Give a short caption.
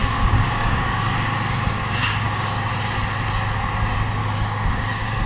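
Caterpillar 140G motor grader's diesel engine running steadily as the grader works crushed rock along the road shoulder.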